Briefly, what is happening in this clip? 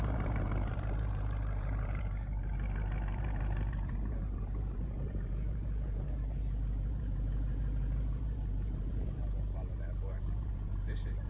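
Dodge Charger's engine idling through its quad exhaust, a steady low rumble.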